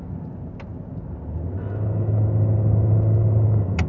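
Car road noise heard inside the cabin at highway speed: a steady low rumble that swells about one and a half seconds in into a louder low hum. The hum stops abruptly with a sharp click near the end.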